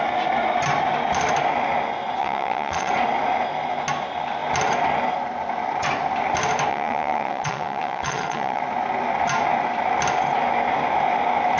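Blaisdell gas engine-compressor running, with sharp beats at uneven intervals, roughly one a second, over a steady hiss.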